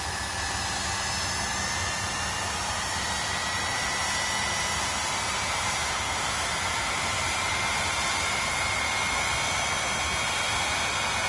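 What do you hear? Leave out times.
Blackburn Buccaneer's Rolls-Royce Spey turbofan jet engines running at high power on a ground engine run.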